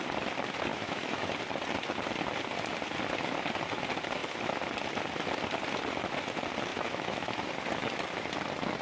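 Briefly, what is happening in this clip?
Steady heavy rain, a dense even patter of drops.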